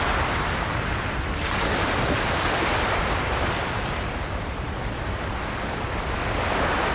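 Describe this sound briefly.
Outdoor night ambience.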